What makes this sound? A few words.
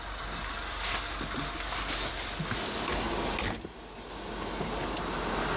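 car seatbelt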